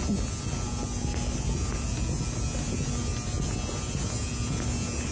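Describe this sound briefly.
Steady low background hum with a few faint clicks and taps scattered through it.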